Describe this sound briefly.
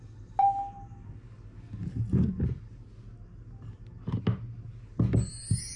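Kitchen handling sounds.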